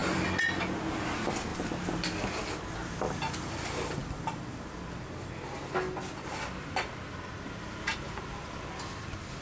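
Metal bench scraper knocking and scraping on a wooden table as a slab of crumbly peanut candy is pressed flat and squared off: irregular sharp taps, roughly one every second, over steady background noise.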